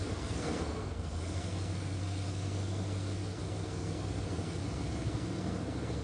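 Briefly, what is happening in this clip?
Engine of a C50 truck build running with loud open exhaust through uncapped headers.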